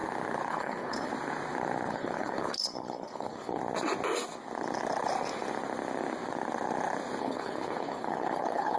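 Tortoiseshell cat purring close to the microphone, the purr swelling and fading in a steady rhythm about once a second with its breathing. A couple of brief noises cut in about two and a half to four and a half seconds in.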